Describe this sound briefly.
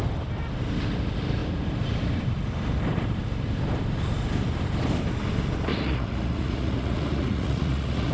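Motorcycles running as they ride along, with wind noise on the microphone.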